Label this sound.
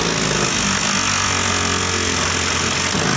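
power ratchet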